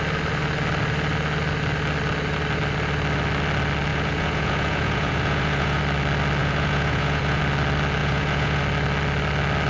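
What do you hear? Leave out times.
Piston engine of an open-cockpit biplane running at a steady pitch in flight, with the rush of the slipstream over the aircraft-mounted camera.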